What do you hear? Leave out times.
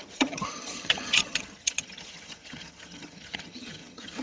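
Scattered light clicks and knocks of hands and parts being handled at a truck engine's thermostat housing as its bolts are taken out.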